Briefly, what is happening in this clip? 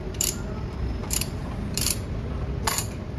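Manual chain hoist carrying a CT scanner's X-ray tube.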